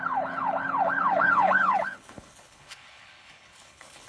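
Emergency vehicle siren in a fast yelp, its pitch sweeping down about four times a second over a steady low hum. It cuts off suddenly about halfway through, leaving only a faint hiss.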